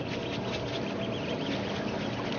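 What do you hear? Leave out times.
Steady low hum of a boat motor, with a run of short high chirps over it.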